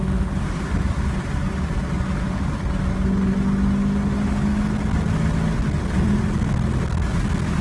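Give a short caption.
2014 Camaro SS 1LE's 6.2-litre V8, heard from inside the cabin, pulling hard at full throttle through third and fourth gear at about 4,000 to 5,000 rpm over steady wind and tyre roar.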